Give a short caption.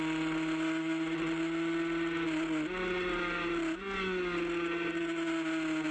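Suzuki RG150 single-cylinder two-stroke engine at race pace, recorded onboard. The revs sag and climb back through the corners, with sudden steps in pitch at gear changes a few times.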